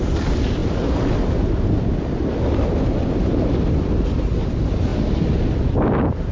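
Wind buffeting an action camera's microphone while snowboarding at about 30 km/h, over the rush of the board sliding on packed snow. A short louder burst of noise comes near the end.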